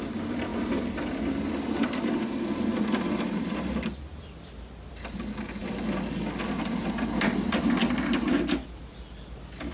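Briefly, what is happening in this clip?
Model railway tank locomotive's small electric motor and gearbox whirring faintly as it runs along the track.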